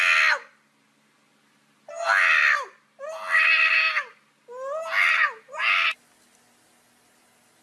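A cat yowling loudly: five long calls, each holding its pitch and then dropping at the end, the last two close together.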